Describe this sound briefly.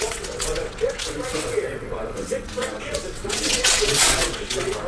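Foil trading-card pack wrappers being torn open and crinkled.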